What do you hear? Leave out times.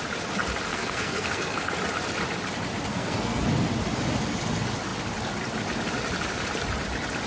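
Seawater pouring over a small ledge in a rock channel into a tidal pool.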